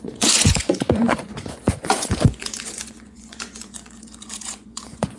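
A plastic snack wrapper crinkling and tearing as it is pulled open, partly with the teeth. The loudest rustle is about half a second in, followed by a few sharp crackles.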